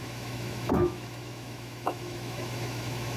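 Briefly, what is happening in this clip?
K-10 log splitter running with a steady motor hum while a log is split into thin slabs.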